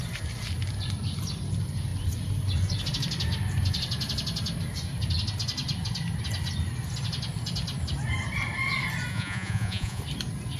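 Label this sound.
rooster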